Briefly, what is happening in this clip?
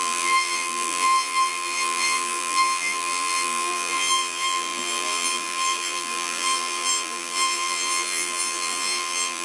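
CNC router spindle running with a steady whine over a hiss while its bit cuts into a wooden panel.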